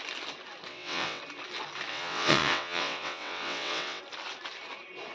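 Plastic wrapping crinkling and cardboard rustling as ceiling fan blades are handled and pulled from their box, with many small clicks and one sharp knock about two and a half seconds in.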